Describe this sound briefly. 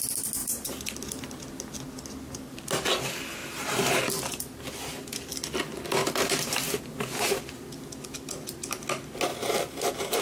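Black plastic mailer bag crinkling and tearing as it is pulled open by hand.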